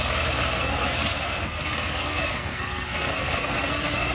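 Radio-controlled crawler bulldozer running as it works loose dirt, a steady, continuous mechanical drone.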